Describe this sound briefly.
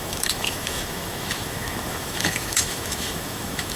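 Small fire of dry grass and twigs crackling over a steady low hiss.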